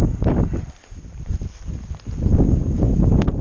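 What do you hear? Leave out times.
Wind buffeting the microphone in strong, uneven gusts, with a few light clicks.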